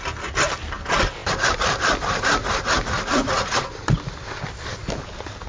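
Hand saw cutting through a wooden branch, rasping back and forth at about two strokes a second, stopping about four seconds in.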